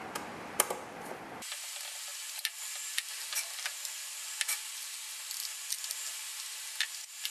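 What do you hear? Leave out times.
Scattered light clicks and taps of a screwdriver and plastic parts as a truck side-mirror housing is screwed back together, over a steady hiss.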